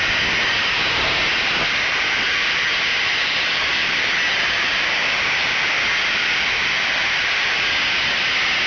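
Power tool fitted with a TCT rotary chisel mortar rake, raking out brick mortar joints with dust extraction running. It makes a loud, steady hiss that does not change.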